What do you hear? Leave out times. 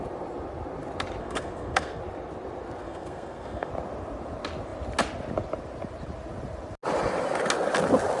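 Skateboard wheels rolling on concrete, cut with many sharp pops and clacks of ollies, tail snaps and landings.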